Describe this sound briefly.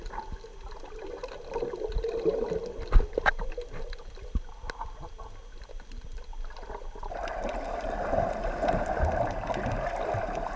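Muffled underwater water noise picked up by a camera held under the sea.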